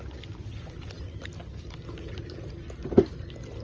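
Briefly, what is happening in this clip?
Steady low rumble of wind on the microphone.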